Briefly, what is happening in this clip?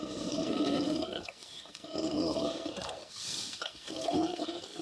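Pot-bellied pigs grunting loudly in long, drawn-out bouts, about six of them separated by short pauses.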